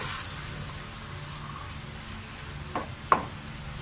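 Pork pieces and onions sizzling in hot oil in a pot as they brown, stirred with a spatula. About three seconds in, the spatula knocks twice against the pot, the second knock sharper.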